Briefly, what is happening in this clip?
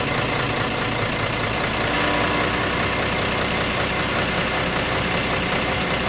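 DAF truck engine and drivetrain running.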